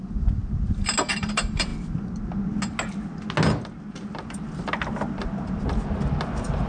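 Metal hand tools clinking and rattling in short bursts, with one loud knock about three and a half seconds in as a tool is set down on the workbench.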